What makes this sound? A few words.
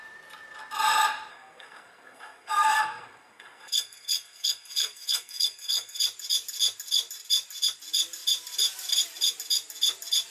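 file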